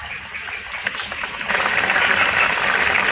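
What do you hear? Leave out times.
Coconut milk boiling in a wide pan: a steady bubbling hiss.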